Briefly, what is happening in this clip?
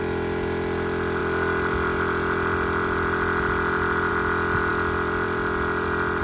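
Piston air compressor running steadily, with the hiss of spray guns painting.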